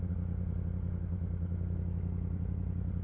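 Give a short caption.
Kawasaki ZX-10R inline-four engine with a Graves race exhaust, running at a steady, unchanging engine speed.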